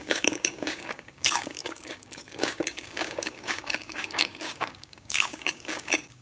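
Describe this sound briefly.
Close-up eating sounds: a person biting and chewing crispy breakfast food such as bacon, with many sharp, irregular crunches.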